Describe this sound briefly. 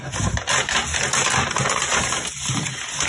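A large sheet of origami paper crackling and rustling as it is folded and creased by hand. The crinkles come quick and irregular, with a few sharper snaps.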